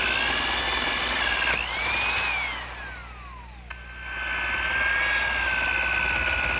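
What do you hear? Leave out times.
Electric drill boring a hole through plywood, its motor whining steadily.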